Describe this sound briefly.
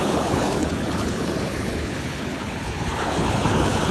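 Waves breaking and washing up a sand and pebble beach.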